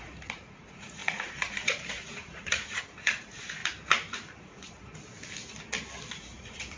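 A sheet of paper being folded and creased by hand on a glass-topped table: faint, irregular rustles and crinkles as the folds are pressed down.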